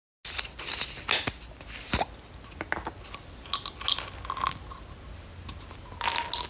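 Hand-handling noises of a small object: a sharp click a little over a second in, then scattered small clicks, crinkles and rustles, with a short cluster near the end.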